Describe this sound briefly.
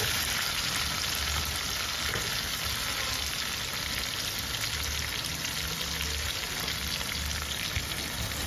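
Chicken pieces frying in oil in a steel wok: a steady sizzle.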